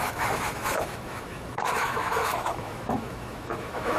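Cardboard box and foam packing rustling and scraping as a new ATV battery is unpacked by hand: a series of rustles and scrapes, loudest about two seconds in.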